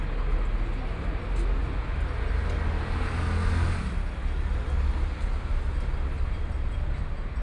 河南中路, Zhabei District - the Street
in the Street, Walking toward the direction of the river bank, traffic sound, Binaural recording, Zoom H6+ Soundman OKM II